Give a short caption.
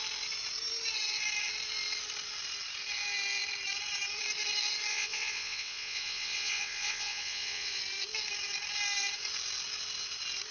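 High-speed corded rotary tool running with a steady whine while its bit grinds and wire-brushes the steel of an anvil, dressing the hardy hole and the face.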